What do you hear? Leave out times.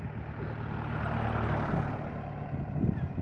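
Motor vehicle engine running on the road, heard under wind and road noise.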